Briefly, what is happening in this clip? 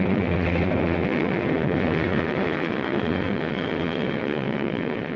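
Diesel freight train passing: a loud rushing rail noise with a steady low engine drone.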